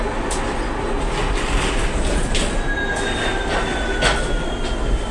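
Passenger-cabin sound of a Solaris Urbino 18 IV Electric articulated bus on the move: a steady low rumble with short interior rattles. About halfway through, the electric drive's whine comes in and slowly falls in pitch as the bus slows.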